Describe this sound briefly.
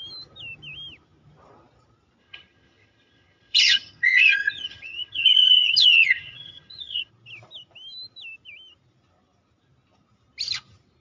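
Oriental magpie-robin singing.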